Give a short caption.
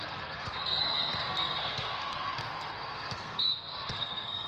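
Busy volleyball tournament hall: crowd chatter with volleyballs thudding off hands and floor across the courts.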